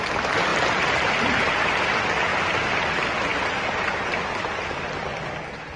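Concert-hall audience applauding. It starts abruptly and fades gradually toward the end.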